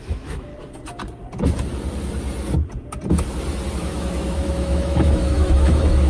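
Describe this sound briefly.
Electric motor of a 2021 Kia Optima's panoramic sunroof running as the roof opens.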